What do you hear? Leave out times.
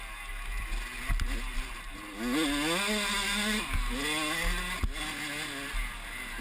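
Yamaha YZ85 two-stroke dirt bike engine, its revs climbing and dropping again and again as it is ridden hard through the gears, with wind rumbling on the onboard microphone. A few sharp knocks come through along the way.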